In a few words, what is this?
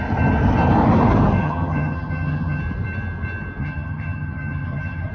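light rail train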